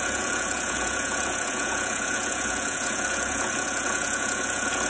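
BMW N52 3.0-litre inline-six idling steadily, with a rattle from the accessory belt drive. The rattle is the sign of a failed one-way clutch in the alternator's overrunning pulley, which makes the belt bounce.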